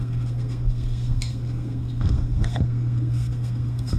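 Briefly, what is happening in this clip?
Flat paintbrush stroking acrylic paint onto canvas in short fur strokes: faint scratchy brushing with a few light ticks, over a low steady hum.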